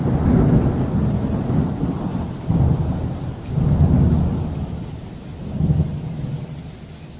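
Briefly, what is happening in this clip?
Low rolling thunder.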